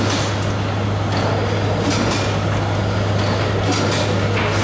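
A steady low hum with scattered faint clicks and knocks over a background of noise.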